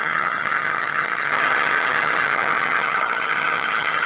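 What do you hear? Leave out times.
HO-scale model diesel locomotive running with a train, its DCC sound decoder giving a steady diesel engine sound over the rolling of the wheels on the track.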